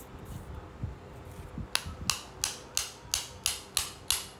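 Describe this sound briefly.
Freehub ratchet of a 1992 White Industries Tracker rear cassette hub clicking as it is turned.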